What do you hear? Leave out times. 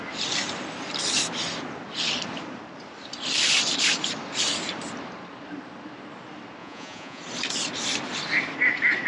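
Irregular rustling and rubbing from an angler's clothing and tackle while he plays a fish on a bent feeder rod and winds the reel.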